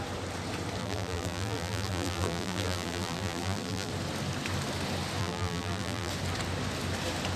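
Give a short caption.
Choppy sea water lapping and splashing against a pier, a steady rushing noise with a low steady hum underneath.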